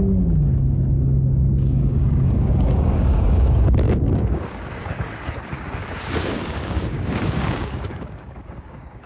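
Pickup truck driving fast on a desert dirt road: a steady engine drone heard inside the cab, its pitch dropping about half a second in. From about four and a half seconds the sound turns to wind rushing over the microphone held out of the open window, swelling a couple of times.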